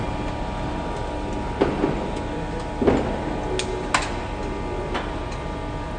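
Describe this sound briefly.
Scattered light metallic clicks and taps of hand work with clecos on an aluminium airframe's frames and stringers, over a steady hum.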